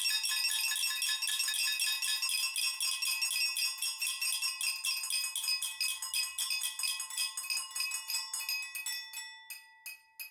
Sound effects > Human sounds and actions
Glass applause Bus 2 (light)
A series of me recording multiple takes in a medium sized bedroom to fake a crowd. Clapping/talking and more original applause types, at different positions in the room. Recorded with a Rode NT5 XY pair (next to the wall) and a Tascam FR-AV2. You will find most of the takes in the pack.
FR-AV2, Tascam, glass, NT5, Rode, XY, applause, wine-glass, processed, solo-crowd, cheer, freesound20, stemware, indoor, mixed, crowd, wineglass